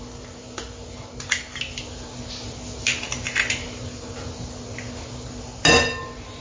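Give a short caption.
Raw eggs being cracked on the rim of a glass mixing bowl.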